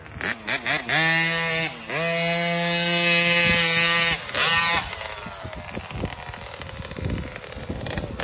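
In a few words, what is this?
dirt bike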